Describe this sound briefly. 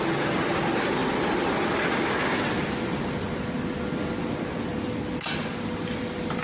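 Steady fan-like machine whir with a thin high whine running through it. A few sharp cracks break in.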